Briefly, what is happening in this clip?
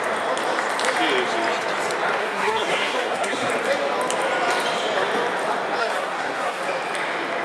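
Table tennis hall ambience: ping-pong balls clicking off bats and tables at many neighbouring tables, irregular and overlapping, over the background chatter of many voices.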